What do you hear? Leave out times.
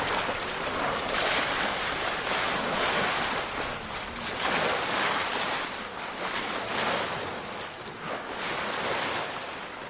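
Water rushing along the hull of an Island Packet 439 sailboat under sail, with wind buffeting the microphone.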